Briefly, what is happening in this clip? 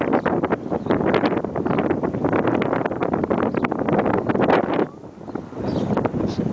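Wind from an approaching dust storm buffeting the microphone in irregular gusts.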